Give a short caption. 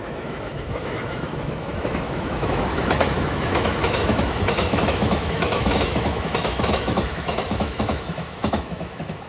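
Rapid Marine Liner electric train passing at speed.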